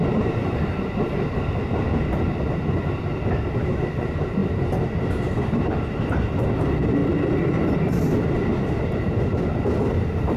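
Running noise of an electric passenger train heard from inside the carriage: a steady rumble of wheels on rails, with occasional clicks over rail joints and a faint high steady whine.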